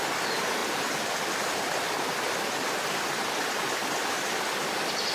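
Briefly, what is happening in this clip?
Forest river flowing, a steady even rush of water. A bird calls now and then over it, about five short falling chirps.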